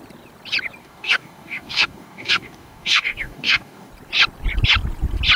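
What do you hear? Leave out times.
Peregrine falcons calling at the nest.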